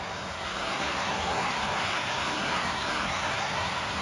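Model trains running on three-rail metal track: a steady rumble of wheels on rail, with a low hum underneath.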